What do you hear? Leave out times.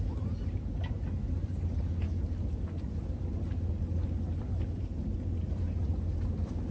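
Steady low rumble of wind on the microphone in the open air, with a few faint clicks scattered through.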